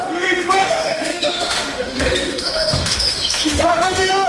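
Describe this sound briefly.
Basketball bouncing repeatedly on a sports-hall floor during play, with players' shouted calls ringing through the echoing gym.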